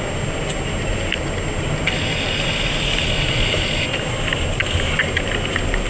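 Steady background din of a crowded exhibition hall, with a few sharp clicks and knocks, the loudest about four and a half seconds in.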